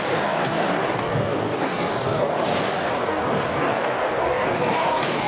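Skateboard wheels rolling on a concrete floor: a steady, loud rolling noise with a few sharp clacks and knocks from the board.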